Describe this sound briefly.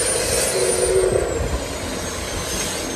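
Turbocharged 4x4 engine revving and running under load.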